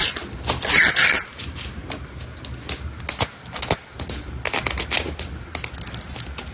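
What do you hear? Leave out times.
Paper wrapper being torn and peeled off a plastic toy capsule ball, with clear plastic film crinkling as it is pulled away.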